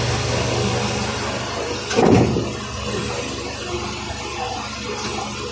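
Parts of a disassembled Daisy Power Line 1200 pistol being handled, with one short clatter of the plastic frame and trigger parts about two seconds in, over a steady background hum.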